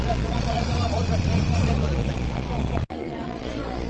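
Vehicle engine idling with a steady low hum under people talking; the sound cuts out abruptly about three seconds in, and after that only voices remain.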